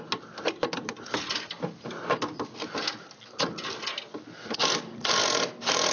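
Hand socket ratchet clicking as a half-inch nut on an engine mount bolt is undone: scattered single clicks at first, then quicker, louder runs of clicking in the last couple of seconds.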